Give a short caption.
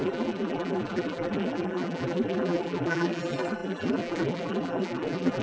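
Steady roar inside the cabin of a Boeing 737-800 in flight: its CFM56 jet engines and the airflow over the fuselage.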